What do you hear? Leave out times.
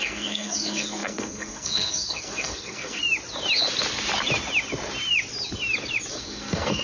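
Free-range chickens clucking and calling, with many short, high, falling chirps throughout.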